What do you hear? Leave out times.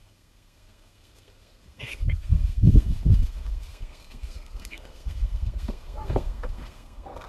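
Camera handling and walking noise.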